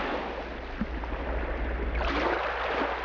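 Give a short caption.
Sea surf washing on a beach.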